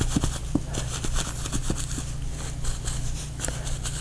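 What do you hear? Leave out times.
A bunched facial tissue lightly tapped and dabbed on wet watercolour paper, a string of soft, irregular dabs blotting up paint to soften the background.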